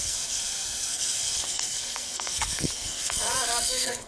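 Mini quadcopter's motors and propellers running, a steady high-pitched whir that cuts off abruptly at the very end, with a few sharp clicks along the way.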